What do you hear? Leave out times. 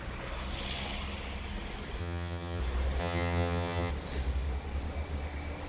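Busy city street traffic: buses and cars passing with a steady low engine rumble and the hiss of bus air brakes.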